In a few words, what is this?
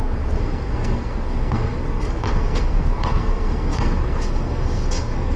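basketball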